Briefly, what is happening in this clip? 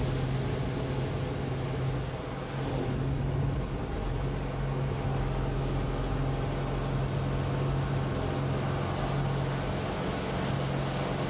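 Slick 540 aerobatic monoplane's six-cylinder Lycoming piston engine and propeller droning steadily, heard from inside the cockpit with airflow rushing over the canopy.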